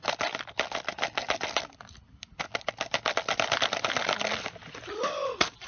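Mentos candies clicking and rattling in quick succession as they are fed through a plastic tube into a two-liter Coke bottle, in two runs. Near the end a man cries out loudly.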